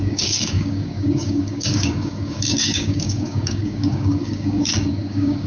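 Kitchen knife cutting into a soft, peeled roasted tomato and scraping and clicking against a stainless steel plate, in a few short, sharp scrapes.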